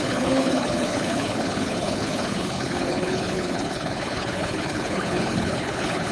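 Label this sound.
truck engine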